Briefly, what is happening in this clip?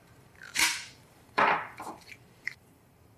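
Push-button latch of a Peak Design Travel Tripod ultralight foot being pressed and the foot pulled from the tripod leg.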